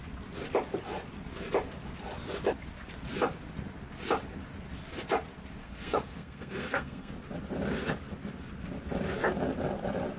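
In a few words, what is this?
knife chopping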